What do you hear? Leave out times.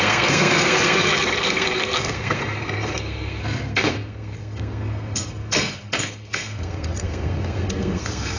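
Drill press motor running with a steady low hum while a twist drill bores holes through steel plate. The cutting comes in a few louder spells of high-pitched grinding, with sharp clicks and clatter in between.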